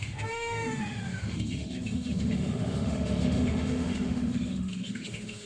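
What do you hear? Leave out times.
Chicken pieces deep-frying in hot oil in a wok under a glass lid.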